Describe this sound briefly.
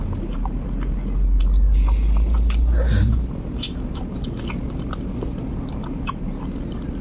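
Close-miked eating by hand: wet mouth clicks, smacking and sucking while chewing spicy chicken.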